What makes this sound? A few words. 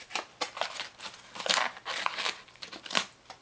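paper tearing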